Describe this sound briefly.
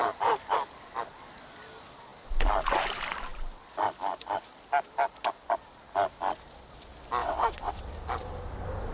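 Geese honking in quick series of short calls.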